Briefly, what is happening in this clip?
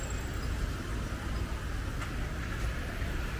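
Road traffic: cars, motorbikes and auto-rickshaws driving past, a steady low rumble of engines and tyres.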